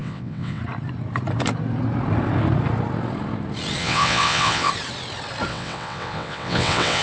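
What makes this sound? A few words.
electric drill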